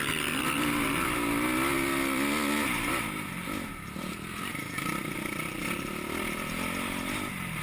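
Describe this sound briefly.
Motocross bike engine revving up and dropping off over and over as the rider accelerates, shifts and backs off around a dirt track.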